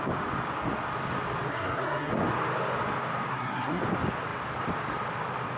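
A long, heavy Union Pacific freight train climbing very slowly upgrade at a distance: a steady rumble of locomotives and rolling cars, with a faint high steady tone and a few soft knocks.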